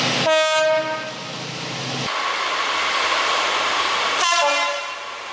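Train horn sounded in two short blasts, about half a second in and again near the end, over the steady rumble of the approaching train.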